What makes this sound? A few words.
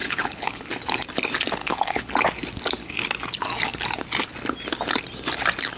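chewing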